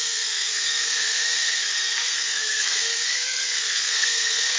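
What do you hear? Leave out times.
Eachine E011 tiny-whoop micro quadcopter in flight: its small motors and ducted propellers make a steady high-pitched whine that wavers up and down in pitch now and then as the throttle changes.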